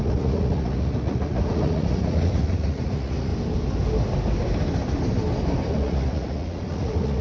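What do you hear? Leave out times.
Freight train of autorack cars rolling past: a steady rumble and clatter of steel wheels on the rails. Over it, a short ringing tone repeats over and over, the grade-crossing bell.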